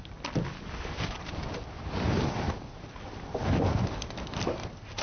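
Handling noise at a game table: soft rustling movement and a few light clicks and knocks of pieces being handled, with two longer swells of rustle.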